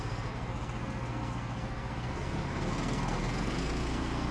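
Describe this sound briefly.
Petrol engine of a Frontier OS27 portable bandsaw mill running steadily at high speed as the band blade saws through an ash log.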